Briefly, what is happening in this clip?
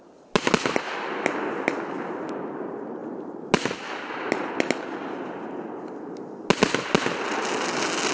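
Firework cake firing.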